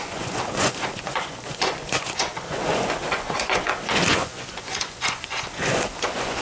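Scattered metallic clicks and knocks of an open-end wrench working the shift linkage adjustment nut, with one louder knock about four seconds in.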